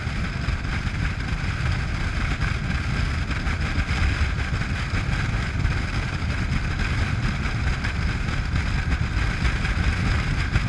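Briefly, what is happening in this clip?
Honda NC700X motorcycle cruising at a steady speed: the drone of its parallel-twin engine mixed with wind rushing over the microphone, holding even with no revving or gear changes.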